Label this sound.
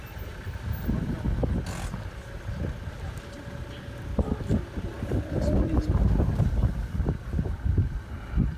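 vehicle engine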